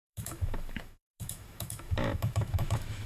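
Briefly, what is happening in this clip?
Computer keyboard keys and mouse buttons clicking in short, irregular bursts, with dead silence between the bursts.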